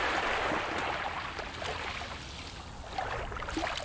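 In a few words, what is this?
water sound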